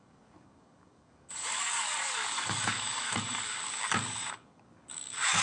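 Cordless drill/driver driving a 65 mm wood screw into stacked 2x6 lumber: the motor runs for about three seconds, starting about one and a half seconds in, stops briefly, then runs again louder near the end.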